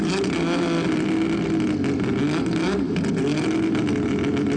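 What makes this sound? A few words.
race car engine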